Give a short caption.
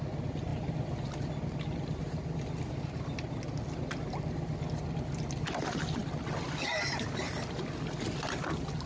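A small fishing boat's motor idles steadily, with water washing against the hull.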